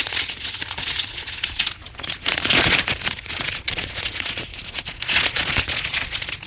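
Clear plastic wrapper on a card packet crinkling and tearing as it is worked open by hand, in a run of irregular crackles with a louder burst about two and a half seconds in.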